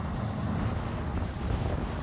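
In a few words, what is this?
diesel machinery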